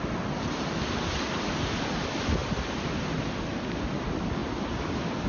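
Wind buffeting the phone's microphone over the steady wash of ocean surf breaking offshore, the hiss of the surf swelling for a couple of seconds early on. A brief thump about two seconds in.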